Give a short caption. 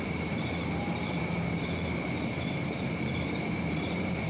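Crickets chirping at night.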